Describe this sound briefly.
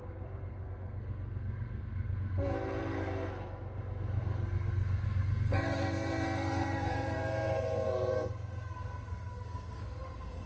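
Horn of a CSX GE ES44AH diesel locomotive sounding the grade-crossing signal.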